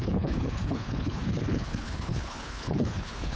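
Wind buffeting a phone's built-in microphone outdoors: a loud, uneven low rumble that swells and dips in gusts.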